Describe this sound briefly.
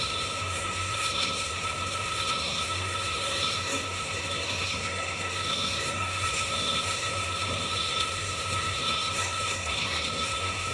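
Electric motor driving the open-cased two-speed gearbox of a Capo Samurai Sixer 1/6 scale crawler.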